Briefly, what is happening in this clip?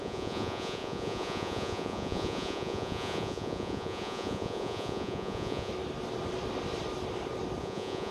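Airbus A320neo's Pratt & Whitney PW1100G geared turbofan engines running at taxi power, a steady hum with a whine that holds on one pitch.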